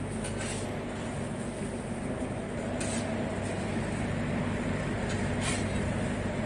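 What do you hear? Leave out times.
Steady low machine hum of commercial kitchen equipment, with a few short hisses from the flat-top griddle as the cook works a bun on it with a spatula.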